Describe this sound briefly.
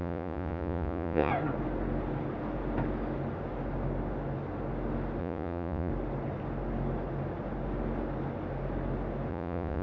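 Motor yacht's engines running steadily at low speed, a deep even drone.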